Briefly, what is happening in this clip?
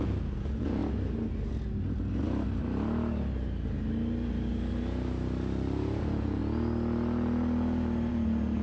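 ATV engine being ridden, its pitch climbing and dropping over and over as the throttle is opened and eased off, with rattles and knocks from the machine throughout.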